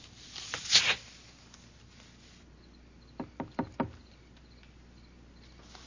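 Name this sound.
door knock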